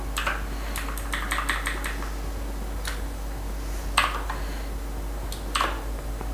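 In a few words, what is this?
computer keyboard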